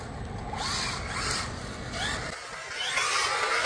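Traxxas Ford Raptor-R RC truck's brushless electric motor whining in short rising glides over a low rumble. Near the end a hiss of its tyres on wet asphalt builds as the truck slides past close by.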